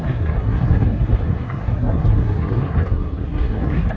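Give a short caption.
Wind buffeting a GoPro's microphone as a mountain bike rolls fast down a dirt singletrack, with a steady rumble from the tyres and scattered short rattles and clicks as the bike goes over bumps.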